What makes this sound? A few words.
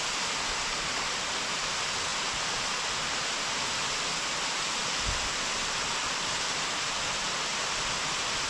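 ambient noise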